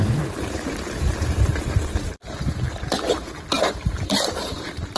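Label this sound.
wok spatula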